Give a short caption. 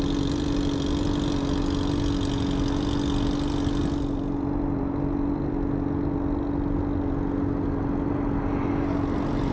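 Traffic at an intersection: a steady engine hum from vehicles idling at a red light.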